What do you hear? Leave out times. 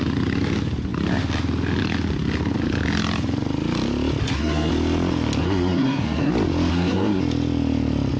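Sport quad (ATV) engine running under throttle, its pitch rising and falling over and over as the rider blips and eases off the gas, with some rattling clatter.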